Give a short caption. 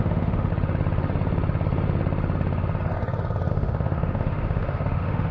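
Predator 212 single-cylinder four-stroke engine on a small swamp-runner mud motor, running steadily at a constant speed while pushing the boat.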